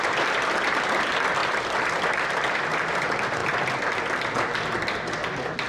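Audience applauding, a dense crowd of clapping that fades out near the end.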